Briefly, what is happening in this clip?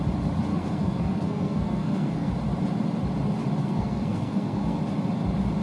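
Steady hum from the hob under the wok while the sauce cooks.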